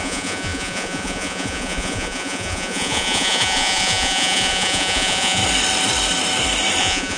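Small table-mounted power saw with a thin vertical blade running and cutting through a pine board. The cutting gets louder and harsher from about halfway in while the blade is in the wood, then drops back near the end as the cut finishes.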